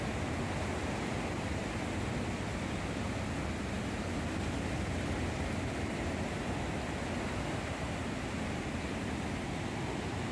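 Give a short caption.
Ocean surf breaking on a beach: a steady rush of rough waves and whitewash.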